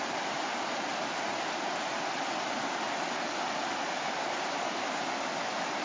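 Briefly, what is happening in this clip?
Steady rush of water in a mountain stream.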